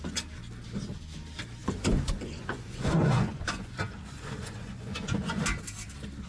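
Clunks and knocks of a metal switch box and seat belt hardware being handled and shifted around a truck cab, with a heavier thump about three seconds in, over a low steady hum.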